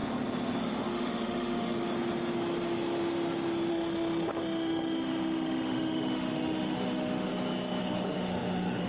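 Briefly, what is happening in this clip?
6V53 Detroit Diesel two-stroke V6 in a 1972 Dodge prime mover, heard from inside the cab, running steadily under load at road speed.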